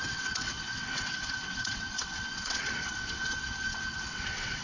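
A steady, high-pitched whistle-like tone that holds one pitch, with a few sharp clicks from hands working on hose and linkage parts in the engine bay.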